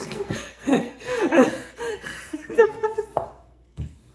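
People laughing and chuckling for about three seconds, then a short quiet gap.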